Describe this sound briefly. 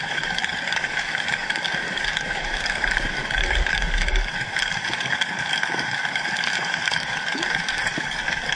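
Underwater sound picked up by a submerged camera.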